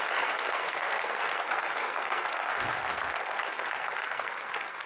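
Audience applauding, a dense spread of many hands clapping that fades away near the end.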